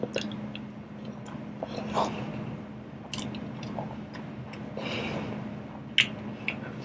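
A person chewing a last big mouthful of burrito, faintly: irregular small wet clicks and soft mouth smacks, with one sharper click about six seconds in, over a low steady hum.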